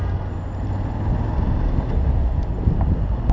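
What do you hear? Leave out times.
Motorcycle riding in slow city traffic, heard from the rider's helmet camera: a steady low rumble of engine and wind on the microphone, with surrounding traffic.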